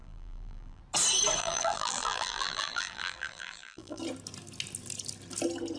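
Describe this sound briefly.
A thin stream of water from a tap pouring steadily into a large plastic water bottle.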